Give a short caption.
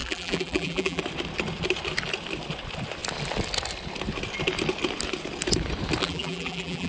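A dog-drawn sulky rolling over a dirt trail strewn with leaf litter and bark, its wheels and frame giving frequent small clicks and knocks over a rough rolling noise.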